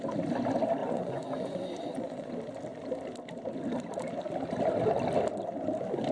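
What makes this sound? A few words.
scuba bubbles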